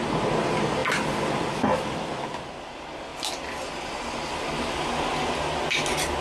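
Egg tapped and cracked against a nonstick frying pan and opened into the oil: a few short, sharp taps and cracks, the loudest about one and a half seconds in, over a steady background hiss.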